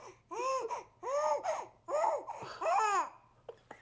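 Infant babbling: a run of about five high, drawn-out calls, each rising and then falling in pitch.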